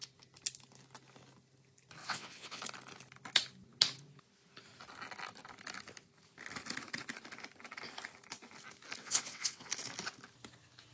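Hands working tape and wires into a motorcycle's wiring harness: irregular crinkling, tearing and rustling of tape and cables, with two sharp clicks about three and a half seconds in.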